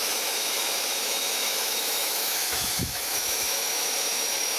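Surface grinder taking a light finishing pass on a straight edge: a steady hiss of the wheel grinding metal under spray-mist coolant. A low thump about three seconds in.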